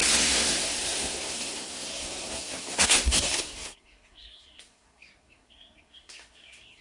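Loud, steady hissing noise with a burst of louder clicks near its end, cutting off abruptly about three and a half seconds in; then faint birds chirping in quiet woodland.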